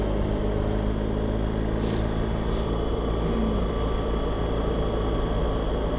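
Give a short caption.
BMW GS adventure motorcycle cruising at a steady speed on tarmac: an even engine drone mixed with wind and road noise.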